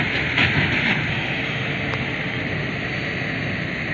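Turbocharged, intercooled Hattat 398 4x4 tractor's diesel engine running steadily while pulling a working New Holland BB960 large square baler, a continuous mechanical din of engine and baler, with a brief louder rush about half a second in.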